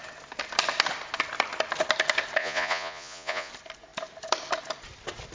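Plastic cling film crackling and snapping in quick irregular clicks as it is pulled off the roll and wrapped tightly around a wet hoof cast, over a steady faint hum.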